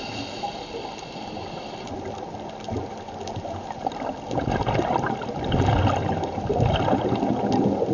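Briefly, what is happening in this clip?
Scuba diver's breathing through a regulator, heard underwater.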